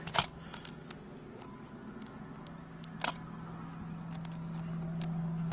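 Metal spoon clinking against a stemmed glass while stirring, with a few light taps near the start and one sharper clink about three seconds in. Underneath, a low steady hum grows a little louder toward the end.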